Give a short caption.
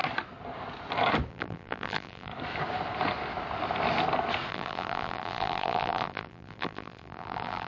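Small electric motor of a battery-powered toy train running as it moves paper model carriages along a wooden floor.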